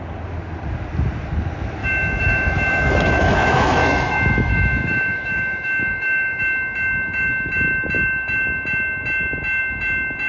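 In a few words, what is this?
train horn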